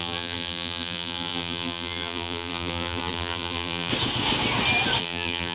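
Passenger express train coaches rolling past: a steady rumble and clatter of steel wheels on the rails, with a few brief high squeals.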